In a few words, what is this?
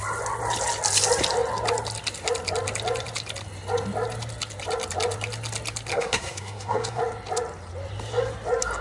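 hose water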